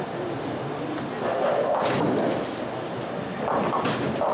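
Bowling alley noise: bowling balls rolling down the lanes and pins crashing, with louder pin crashes about two seconds in and again near the end.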